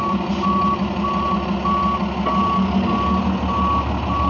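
Garbage truck's reversing alarm beeping at a steady pace, about eight beeps at one pitch, over the diesel engine running.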